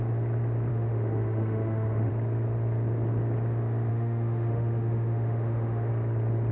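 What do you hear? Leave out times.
Small outboard motor running steadily, driving an inflatable boat along a river.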